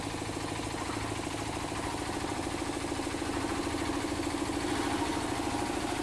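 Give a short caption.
Diesel engine of a 1.5-bag concrete mixer running steadily with a fast, even beat, driving the drum.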